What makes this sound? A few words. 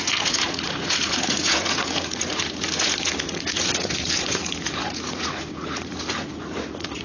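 snack wrapper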